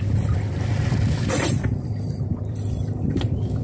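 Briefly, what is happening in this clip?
A small boat's engine idling steadily while a cast net is hauled up out of the river, water pouring and dripping off the mesh.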